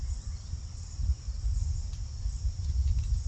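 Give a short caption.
Steady chorus of insects, a constant high-pitched drone, over a low rumble.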